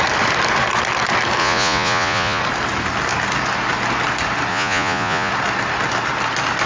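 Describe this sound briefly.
Lionel O-gauge Toy Story train running on its track: a steady whir and rumble of wheels and motor with scattered clicks over the rail joints.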